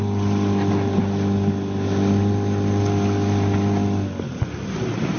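Small tiller-steered outboard motor on an inflatable coach boat running at a steady speed, its drone cutting off abruptly near the end and leaving wind and water noise.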